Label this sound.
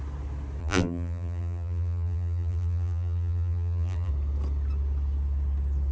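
car door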